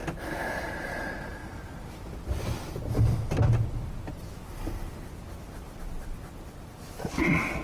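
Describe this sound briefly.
A few scattered knocks and rustles over a quiet background.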